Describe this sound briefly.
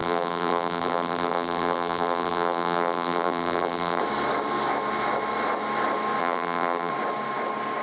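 Forrest Manufacturing Model 2054 vertical-blade bandsaw, blade running at about 3,000 feet per minute, cutting steadily through a large urethane block as the traveling table is pushed through, with a steady high whine over the cutting noise.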